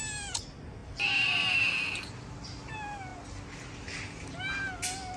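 A kitten meowing again and again: four meows, the second one longer, louder and harsher than the rest, the others short and falling or rising and falling in pitch.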